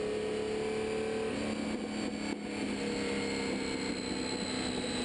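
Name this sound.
race car engine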